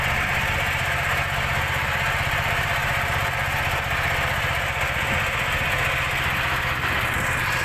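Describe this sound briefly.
Small fishing boat's engine running steadily at a constant speed while under way: an even, loud drone that does not change.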